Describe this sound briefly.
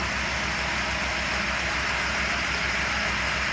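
Fire engine idling at the scene, a steady low engine drone.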